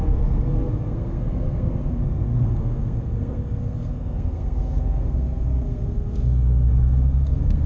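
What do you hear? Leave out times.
Nissan GT-R's twin-turbo V6 heard from inside the cabin under hard acceleration.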